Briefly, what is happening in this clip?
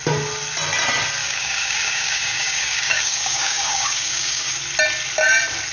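Brinjal (eggplant) pieces sizzling as they fry in an aluminium pot while a metal spoon stirs them, with scrapes and clinks of the spoon against the pot.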